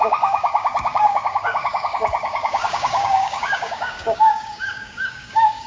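Gibbon calling: a fast, even run of hoots, about seven a second, sinking slightly in pitch, that breaks up about four seconds in into separate short rising hoots.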